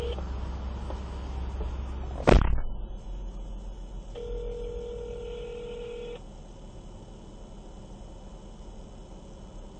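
Telephone ring tone of a call waiting to be answered: a steady tone that stops just under half a second in, then sounds again for about two seconds from about four and a half seconds in. A loud thump about two and a half seconds in, over a low rumble.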